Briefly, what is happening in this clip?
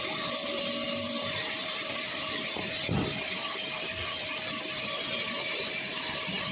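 A high-speed dental handpiece runs a diamond bur (the 'stone') that grinds depth grooves into a typodont molar during occlusal reduction for a full metal crown preparation. It makes a steady high whine with a grinding hiss whose high tones shift several times as the bur works.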